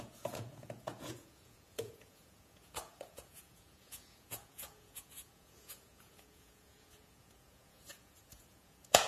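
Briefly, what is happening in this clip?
Hard plastic parts of a steam vaporiser being handled and fitted together: scattered clicks, knocks and rubbing.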